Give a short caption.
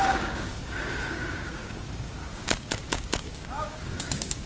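Airsoft rifle shots.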